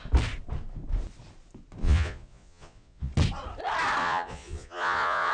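Scuffle on a wooden floor: three heavy thuds of bodies landing and struggling, then a woman's sustained yelling through the last couple of seconds.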